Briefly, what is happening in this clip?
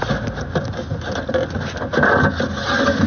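Handling noise from a phone being moved about.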